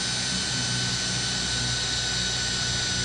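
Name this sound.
cordless drill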